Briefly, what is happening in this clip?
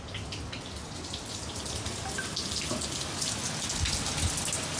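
Heavy storm rain pattering on a tiled terrace and roof tiles, with many separate drops splashing, growing steadily louder as a glass balcony door is opened.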